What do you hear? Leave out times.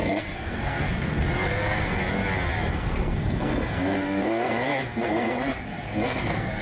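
Honda CR125 single-cylinder two-stroke motocross engine revving up and down again and again as the bike accelerates, shifts and backs off around the track. Wind rushes over the microphone, and there are a few sharp knocks.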